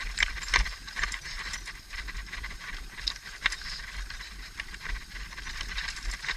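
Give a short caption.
Mountain bike rolling down a rocky, loose-gravel trail: a steady rattle of tyres over stones and the bike's chain and frame, with frequent sharp knocks.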